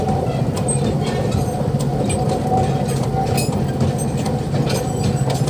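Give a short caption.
Loaded narrow-gauge sugarcane wagons rolling slowly across a level crossing, a steady rumble with scattered sharp clicks of wheels on the rail joints, heard from inside a car waiting at the crossing.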